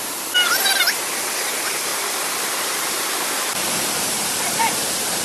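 Waterfall: water pouring over rock with a steady rushing noise.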